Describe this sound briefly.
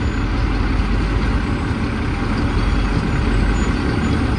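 Heavy wheel loader's diesel engine running under load as it lifts a bucket of gravel over a dump truck bed.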